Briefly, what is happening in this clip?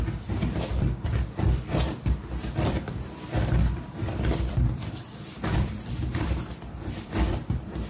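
Dough being kneaded by hand on a countertop: soft, irregular pressing, rubbing and slapping, with a few louder thumps of the dough against the counter.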